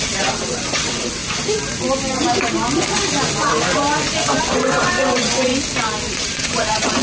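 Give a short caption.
Diced beef and garlic sizzling on a hot steel teppanyaki griddle, with metal spatulas scraping and clicking against the plate as the meat is stirred.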